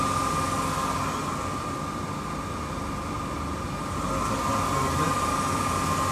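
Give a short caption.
Mori Seiki ZL-35 CNC lathe spindle spinning the chuck, set to 500 rpm in the high range.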